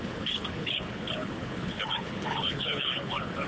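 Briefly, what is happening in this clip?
Indistinct men's voices calling out in short bursts over a steady outdoor background hum.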